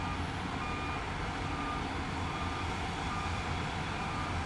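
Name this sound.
reversing alarm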